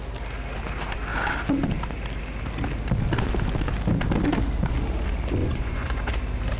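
Sawmill-yard noise: irregular knocks and clatter over a rough, noisy rumble, with a steady low hum underneath.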